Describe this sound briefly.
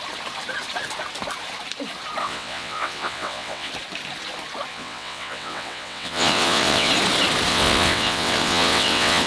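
Crackly rustling of dry straw nesting and eggs being handled as eggs are picked out of the nests by hand.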